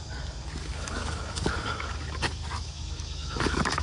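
Footsteps and rustling through brush in a creek bed, with a few sharp twig snaps and clicks, bunched together near the end.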